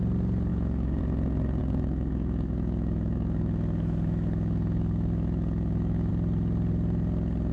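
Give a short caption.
Triumph Scrambler 1200 XC's 1200 cc parallel-twin engine running while the bike rides through traffic.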